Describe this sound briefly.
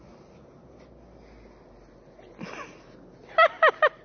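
A toddler's wordless vocal sounds between quiet stretches.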